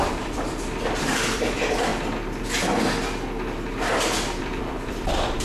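Household handling noises: a series of short rustles and shuffles, then a sharp knock about five seconds in, over a steady low hum.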